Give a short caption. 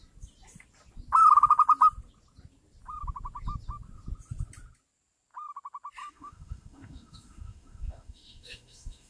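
Zebra dove (perkutut) cooing: short trilled phrases of rapid staccato notes, three of them loud and several fainter ones in between.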